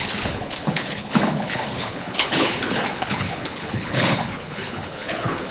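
Footsteps, shuffles and knocks on a stage as string players walk to their seats and settle chairs, stands and instruments, with one sharper knock about a second in.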